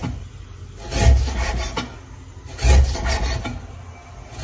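A large kitchen knife slicing through half-lean, half-fat pork on a thick wooden chopping block. There are three strokes about a second and a half apart, each a short scraping draw through the meat that ends in a dull knock on the wood.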